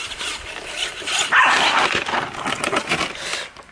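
A dog barking and growling in a scuffle, loudest about one and a half seconds in, then stopping suddenly near the end.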